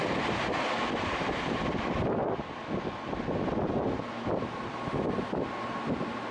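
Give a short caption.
Tobu electric commuter trains at a station platform: rumbling with a steady electric hum.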